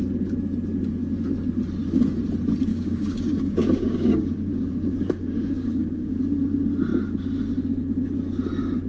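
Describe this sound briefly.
A car's steady engine and road rumble heard inside the cabin while driving, with scattered knocks and clicks.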